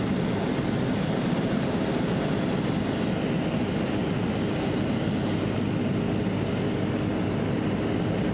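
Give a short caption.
Steady engine and propeller noise of a Pilatus PC-6 Porter ski-plane in flight, heard from inside the cabin. It includes a constant low hum and a faint high whine.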